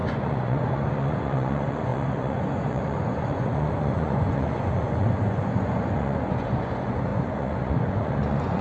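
Aeroexpress ESh2 double-deck electric train running away along the track, a steady rumble of wheels and running gear with a low hum.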